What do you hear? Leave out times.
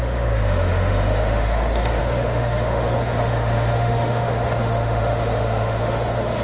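Heavy earthmoving machinery running: a steady diesel rumble.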